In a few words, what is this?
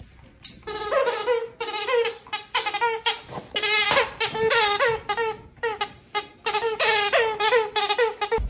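dog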